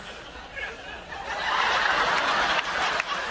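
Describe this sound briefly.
Studio audience laughing.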